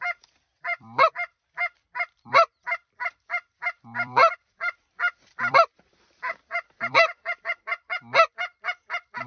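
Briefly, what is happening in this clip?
Greater white-fronted geese (specks) calling.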